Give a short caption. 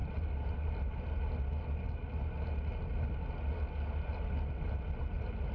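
Wind buffeting a handlebar-mounted camera's microphone on a road bike rolling along a lane.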